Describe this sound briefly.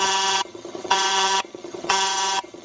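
Pulsed AC TIG arc from an Everlast 210 EXT welding 0.060-inch aluminium sheet.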